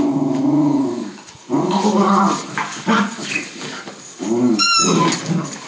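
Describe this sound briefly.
Two dogs, a Rhodesian ridgeback puppy and a Jack Russell terrier, growling in play.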